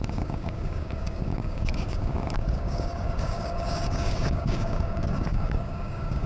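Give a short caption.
Wind rumbling on the microphone, with scattered crackles and knocks.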